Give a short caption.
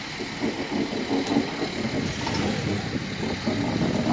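Two coupled diesel light-rail trains rolling past, one towing the other: engine running and wheels rumbling and clattering on the track.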